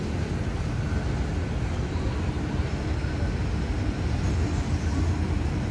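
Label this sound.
train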